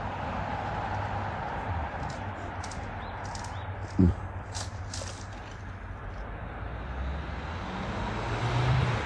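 Steady outdoor ambience dominated by the hum of distant road traffic, with a few faint clicks and one short faint pitched sound around the middle.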